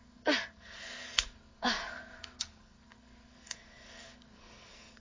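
Boiled lobster shell being pulled apart by hand: a sharp click about a second in and several fainter clicks of shell, with soft rustling between them. Two short breathy sounds from the eater, about half a second and one and a half seconds in, are the loudest things.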